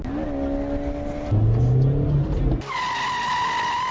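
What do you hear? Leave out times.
Quick-cut montage of vehicle sounds: motorcycle engines revving and running.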